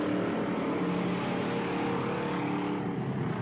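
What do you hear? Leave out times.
A pack of dirt-track stock cars racing, several engines running at once with their pitches rising and falling as the drivers work the throttle.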